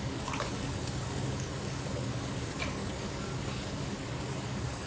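Sliced shallots sizzling steadily in hot coconut oil in a nonstick frying pan, with a couple of faint ticks, about half a second in and near three seconds in.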